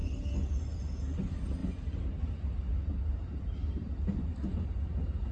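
Amtrak stainless-steel passenger cars rolling past on the rails: a steady low rumble with a few faint wheel knocks. A high wheel squeal fades out in the first moment.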